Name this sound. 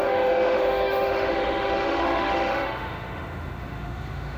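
train horn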